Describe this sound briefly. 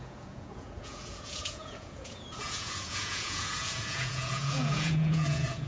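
Water spraying from a garden hose nozzle.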